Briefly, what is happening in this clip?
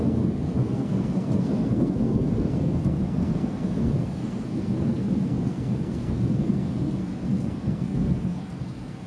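Thunderstorm with steady heavy rain.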